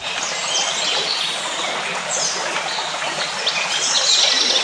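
A small stream running with a steady rush of water, and songbirds chirping now and then, a few calls together near the end.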